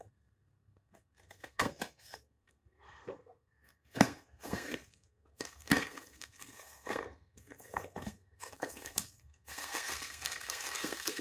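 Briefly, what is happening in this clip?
A cardboard shipping box and its plastic wrapping being torn open and handled by hand: irregular rips, crinkles and knocks.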